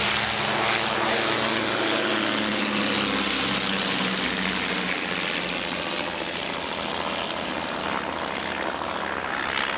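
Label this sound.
propeller aircraft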